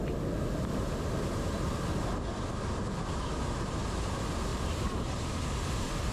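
Monsoon-swollen waterfall in full flood, muddy water crashing over rocks at close range: a loud, steady rush of water.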